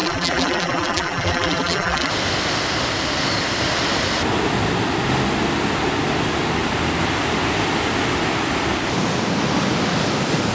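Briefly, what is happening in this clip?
Rushing water of a river in flood: a steady, even rush that shifts abruptly in tone several times.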